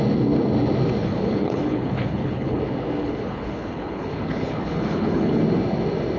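Low, uneven background rumble, with a single sharp click a little under one and a half seconds in and a fainter one shortly after.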